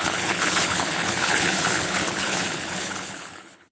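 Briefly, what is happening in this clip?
Hot oil sizzling steadily as green chillies and curry leaves deep-fry in a kadai.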